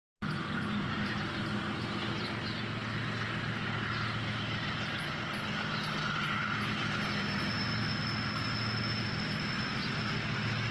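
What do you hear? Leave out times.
Pakistan Railways GEU-40 diesel-electric locomotive hauling a passenger express, approaching with its engine running and growing steadily louder.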